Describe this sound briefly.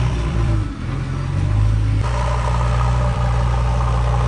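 JCB 3DX backhoe loader's diesel engine running while it pushes and levels soil with its front bucket. The engine note shifts up and down in pitch and loudness as the machine works.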